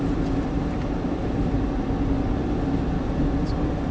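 Steady road noise inside a moving car's cabin: a constant hum and rumble from the engine and tyres, with an even hiss over it.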